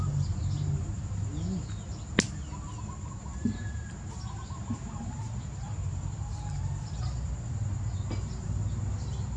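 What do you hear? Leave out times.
Outdoor ambience.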